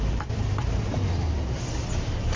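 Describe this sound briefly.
Butcher's cleaver chopping goat meat on a wooden chopping block: about five sharp chops at irregular intervals.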